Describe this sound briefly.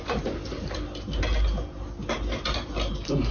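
Light clicks and knocks of a black metal hammock stand being handled and adjusted, over a low rumble of movement.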